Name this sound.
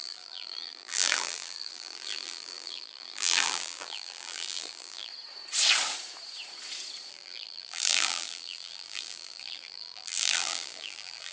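scythe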